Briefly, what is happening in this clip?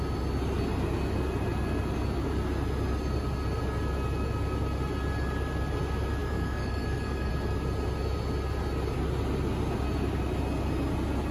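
Helicopter in flight heard from inside the cabin: a loud, steady rumble of engine and rotor with a high whine laid over it.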